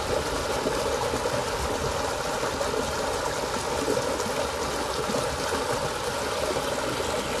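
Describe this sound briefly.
Small muddy stream rushing steadily over a low cascade, a continuous splashing flow with a few brief low bumps.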